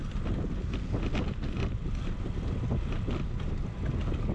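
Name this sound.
wind noise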